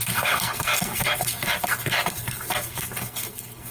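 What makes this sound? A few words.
dog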